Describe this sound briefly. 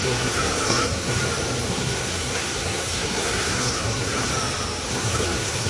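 TIG (argon) welding arc on stainless steel.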